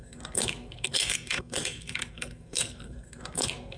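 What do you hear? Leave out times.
Eggshells cracking and clicking as eggs are broken by hand and the yolks passed between the shell halves to separate them from the whites: a series of sharp, irregular clicks and cracks.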